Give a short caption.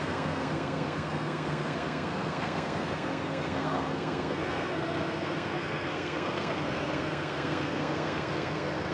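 Caterpillar tracked hydraulic excavators at work, their diesel engines running as a steady drone under load while they dig and slew.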